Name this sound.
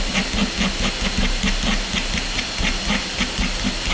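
pen on paper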